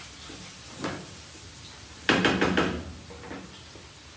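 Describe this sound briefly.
A wooden spatula knocking against a frying pan.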